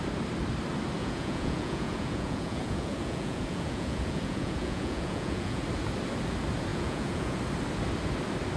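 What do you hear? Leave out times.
Steady rushing of river rapids, a continuous even wash of water noise.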